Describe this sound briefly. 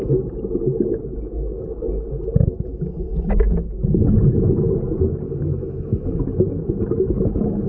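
Underwater recording of a scuba diver breathing through a regulator.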